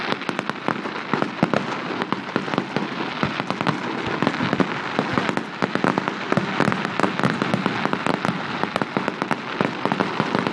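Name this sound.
fireworks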